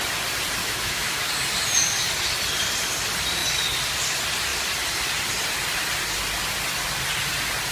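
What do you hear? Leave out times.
Steady even hiss of background noise with short high bird chirps now and then.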